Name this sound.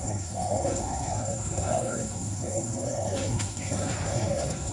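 bird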